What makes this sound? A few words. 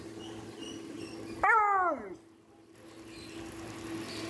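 dog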